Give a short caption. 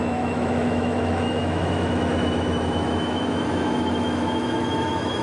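A GP40PH-2B diesel locomotive's engine hums steadily as it stands at the platform.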